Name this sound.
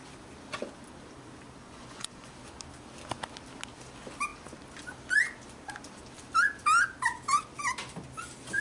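puppy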